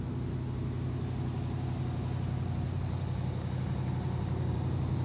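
Chevrolet El Camino SS V8 idling steadily, a low rumble from the exhaust heard close to the tailpipe.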